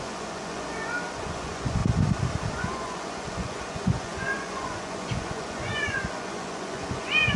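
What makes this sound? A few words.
cat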